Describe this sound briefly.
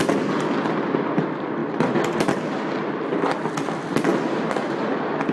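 New Year's fireworks going off all around at once: rockets, aerial shell bursts and firecrackers. The result is a continuous dense din of crackling and explosions, packed with many sharp bangs and no pause.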